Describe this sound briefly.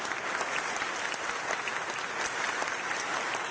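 Audience applauding.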